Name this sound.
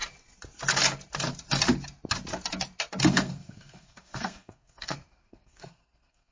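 toy handling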